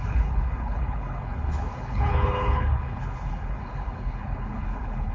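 A single short vehicle-horn toot, under a second long, about two seconds in, over a low background rumble.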